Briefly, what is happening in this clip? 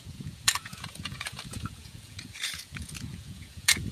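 Plastic toy fruit and vegetable pieces clicking and knocking against each other as hands pull them apart and set them down, in irregular sharp clicks over a steady low rumble.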